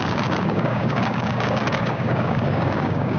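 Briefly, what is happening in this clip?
Diesel locomotive running through a rock tunnel, heard from beside the cab: a steady low engine hum under dense wheel-and-track clatter and wind on the microphone.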